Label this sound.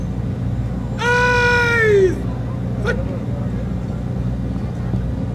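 drill command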